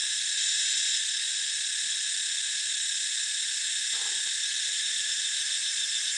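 Steady, high-pitched chorus of forest insects, continuous and unchanging.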